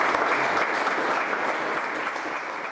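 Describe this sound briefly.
Audience applauding.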